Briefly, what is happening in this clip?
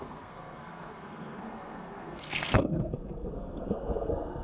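Kayak capsizing in a swimming pool during an Eskimo roll.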